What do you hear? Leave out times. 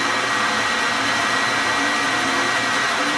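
A steady whirring hum with a faint high tone held throughout, like a fan or other small appliance running.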